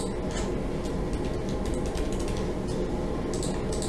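Scattered light clicks of computer keys and a mouse while cells in a spreadsheet-like table are being edited, over a steady low background hum.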